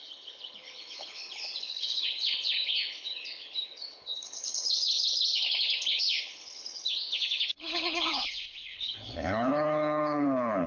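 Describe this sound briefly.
Small birds chirping and twittering in repeated bursts.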